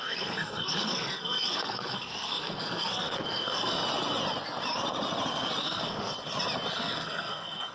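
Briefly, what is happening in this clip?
A 24-volt electric ride-on toy truck, a converted Kid Trax Dodge Ram 4x4, driving and pushing snow with its V-plow. Its motors and the plow scrape and whine unevenly as it works.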